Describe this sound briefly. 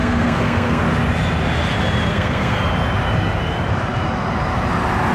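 Airbus A320 jet engines during the landing roll just after touchdown.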